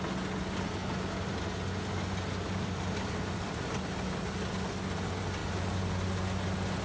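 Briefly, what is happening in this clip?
Kubota tracked combine harvester running while it cuts rice: a steady, unbroken engine drone with a low hum, over a constant wash of machinery noise from the cutter and threshing works.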